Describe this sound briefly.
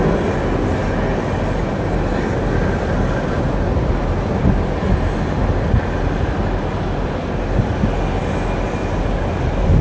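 Midland 4F 0-6-0 steam locomotive running slowly at low speed: a steady hiss with a few scattered low thuds.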